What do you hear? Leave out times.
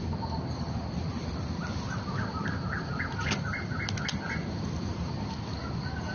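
Scissors snipping through water spinach stems.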